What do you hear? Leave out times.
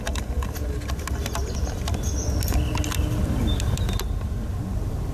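Outdoor ambience.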